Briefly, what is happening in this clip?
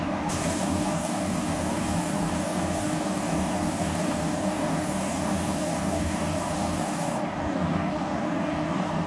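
Spray gun hissing as it sprays spray-chrome chemicals onto a metal bumper overrider.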